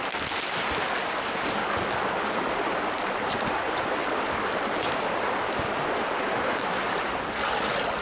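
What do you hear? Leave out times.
Shallow river flowing steadily, with a person wading through it in rubber boots.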